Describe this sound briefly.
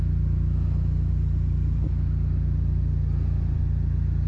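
Engine of a high-pressure drain jetter idling steadily, a loud, even low drone.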